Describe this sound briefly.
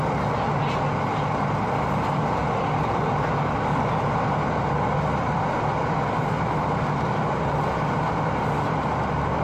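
Argo Wilis passenger train running at speed, heard from inside the coach: a steady rumble and rush of wheels on rail.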